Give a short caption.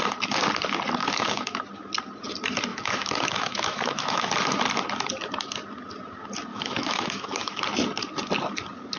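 A foil-lined Lay's potato chip bag crinkling and crackling as it is handled and rummaged, with crunching of chips mixed in.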